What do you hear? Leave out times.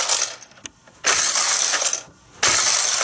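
Micro Machines die-cast cars racing round a plastic speedway track.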